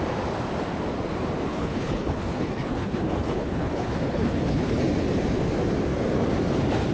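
Sea surf breaking and washing over shoreline rocks: a loud, steady rushing wash of foaming water.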